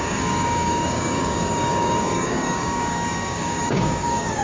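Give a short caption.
Truck liftgate's electric hydraulic pump motor whining steadily as the platform lowers.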